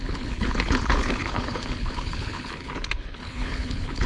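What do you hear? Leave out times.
Mountain bike riding fast down a dry dirt trail: tyres rolling and crunching over dirt and small rocks, the bike rattling over bumps, with a steady low rush of wind on the camera microphone.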